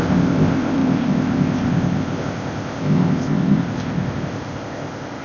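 Street traffic rumble, a vehicle engine running close by, which eases off toward the end. There is a brief click about three and a half seconds in.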